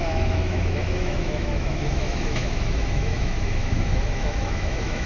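Busy city square ambience: a steady low rumble of road traffic with faint distant voices of people passing.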